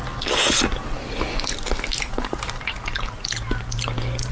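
A person chewing and biting soft durian flesh close to the microphone, with many short wet mouth clicks and a louder noisy moment about half a second in.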